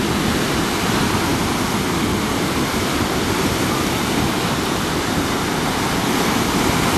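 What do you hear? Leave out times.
Ocean surf breaking and washing ashore, a steady rushing noise.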